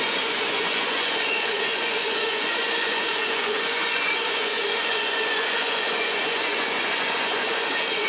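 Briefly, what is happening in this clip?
Norfolk Southern freight train of tank cars and boxcars rolling past, with steady rail noise and a continuous wheel squeal.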